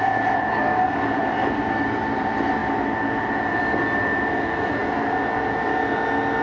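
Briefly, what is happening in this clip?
Interior running sound of a JR East E233 series 2000-subseries motor car at speed: a steady rumble of wheels on rail with a constant motor whine.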